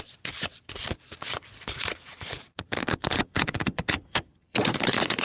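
Tarot cards being shuffled by hand: a run of short papery strokes, breaking into quick dense flurries about halfway through and again near the end.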